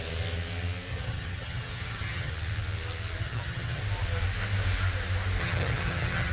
Lillingstone Dayrell with Luffield Abbey, UK - british motorcycle grand prix 2013 ...
moto3 fp2 2013 ...